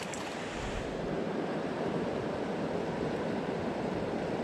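Steady rushing of a stream's water flowing over rocks.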